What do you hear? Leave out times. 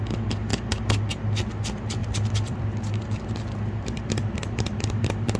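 Fingers scratching and picking at a small plastic Hatchimals collectible egg to open it.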